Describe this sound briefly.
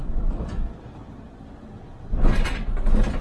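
MAN Lion's City hybrid city bus, heard from the driver's cab.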